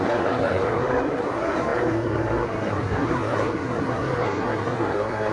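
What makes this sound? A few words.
river water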